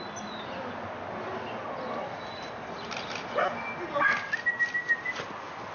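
A young puppy yipping and whining, starting about halfway through: a few sharp yips and two held high whines of about a second each.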